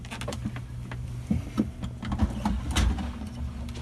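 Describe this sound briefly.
Plastic clicks and knocks as a cassette toilet's waste tank is unlatched and slid out of its housing.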